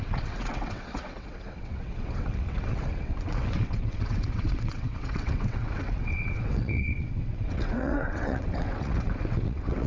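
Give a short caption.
Downhill mountain bike ridden fast down a dirt trail: wind buffeting the microphone over tyre noise on dirt, with the bike's chain and frame rattling and knocking over bumps.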